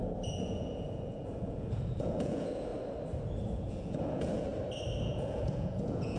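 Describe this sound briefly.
Squash shoes squeaking in a few short high squeals on the court's wooden floor, among scattered knocks and thuds in the echoing court.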